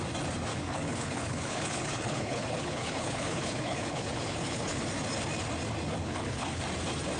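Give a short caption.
Loaded double-stack freight cars rolling past at close range: a steady, unbroken noise of steel wheels running on the rails.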